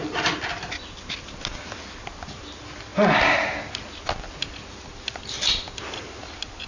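A few light clicks and taps from handling small metal parts, with a short rustle about three seconds in, over a steady low hum.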